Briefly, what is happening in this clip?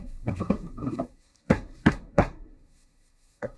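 Wooden finishing press being handled and set down on bricks on a wooden workbench, wood knocking against wood and brick. A cluster of knocks and thunks.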